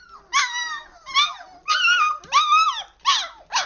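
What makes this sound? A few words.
puppy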